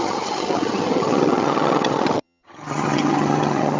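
A motor engine running steadily with an even, pulsing hum. It cuts out to silence for a moment a little past halfway, then comes back.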